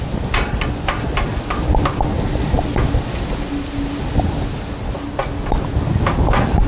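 Scattered light metallic clicks and taps as a utensil turns asparagus spears on a metal sheet pan in the oven, with a cluster of sharper clicks near the end.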